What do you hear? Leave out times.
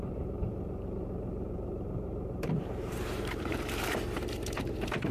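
Car engine idling, heard from inside the cabin.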